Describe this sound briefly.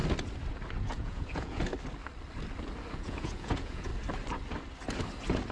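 Mountain bike riding down a rough dirt trail: tyres running over dirt, roots and rocks, with the bike rattling and knocking over the bumps, and wind rushing on the microphone.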